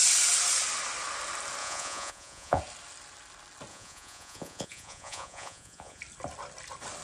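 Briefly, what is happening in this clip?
Food stir-frying in a nonstick wok: a hot, sizzling hiss, with a wooden spatula scraping and knocking against the pan.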